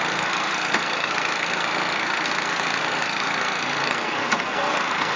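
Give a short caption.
Small petrol engine of a hydraulic rescue-tool power unit running steadily.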